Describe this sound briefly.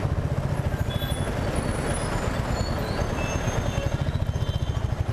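Dense city traffic at a standstill: motorcycle and surrounding vehicle engines idling in a steady low rumble, with several short horn toots from other vehicles scattered throughout.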